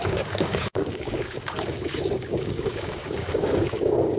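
Choppy sea water slapping and splashing against a sea kayak's hull, with wind buffeting the microphone. The sound drops out for an instant about a second in.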